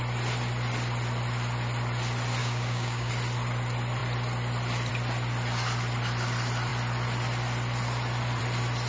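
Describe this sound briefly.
Steady low hum with a hiss, typical of an aquarium air pump running.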